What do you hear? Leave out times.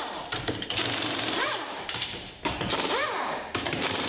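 Hand tools working on cast bathtubs: metal bars and scrapers scraping and knocking against a cured cultured-marble tub and its mold, with hard excess material chipping and breaking away in dense, irregular strokes.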